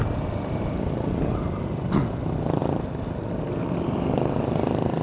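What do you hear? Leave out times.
Motorcycle engine running with wind rushing over the microphone as the bike is ridden.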